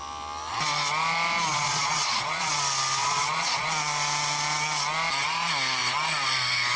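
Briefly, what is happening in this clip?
A small handheld electric power tool, such as a rotary tool, switched on with a click, spinning up and running with a pitch that wavers as it is loaded.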